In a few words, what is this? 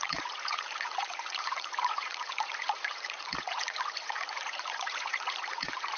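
computer mouse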